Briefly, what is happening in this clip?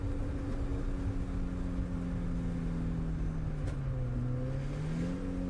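Spec Miata's four-cylinder engine heard from inside the cockpit.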